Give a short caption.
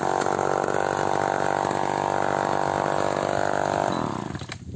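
Homelite Super XL two-stroke chainsaw revving steadily at high speed with the bar held clear of the wood.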